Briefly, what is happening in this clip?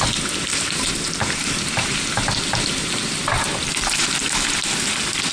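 Sliced chicken thigh meat frying in hot oil in a pan.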